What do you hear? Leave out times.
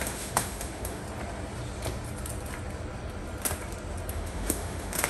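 Sparse light clicks and snaps of hands picking over leafy stems in a plastic basin.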